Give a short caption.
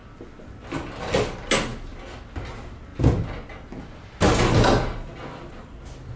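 A string of short knocks, bumps and rustles from boxes and other objects being handled and set down.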